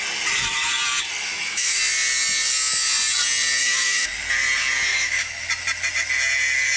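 AEG cordless angle grinder running at speed, its disc grinding on the steel of an old shovel: a steady high motor whine over a rasping hiss. The pitch and texture change abruptly a few times, about one and a half and four seconds in.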